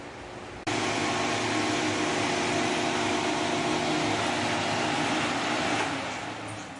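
Britânia Mega Turbo 130 W table fan running close by: a steady rush of air with a low hum that starts abruptly about half a second in. Near the end it dies away as the fan is switched off and its blades spin down.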